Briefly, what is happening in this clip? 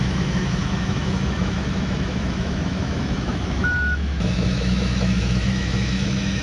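Komatsu D31P bulldozer's diesel engine running steadily as it pushes dirt.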